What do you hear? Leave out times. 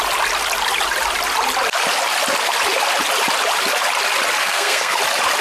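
Shallow creek running and trickling over pebbles and stones, a steady babble of many small splashes.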